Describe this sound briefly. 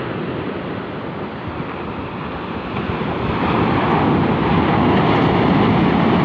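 Ocean waves breaking on a sandy beach.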